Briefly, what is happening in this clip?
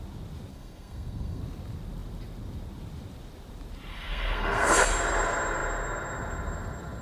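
A faint low rumble.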